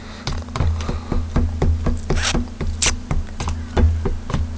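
Ramen noodles being eaten: a run of short wet mouth clicks from chewing, with two louder slurps about two and a half and three seconds in.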